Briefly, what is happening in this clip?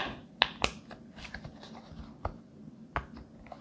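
Silicone pop-it fidget toy bubbles being pressed in by fingers, giving a scattered series of soft, short pops at uneven spacing, about a dozen in all.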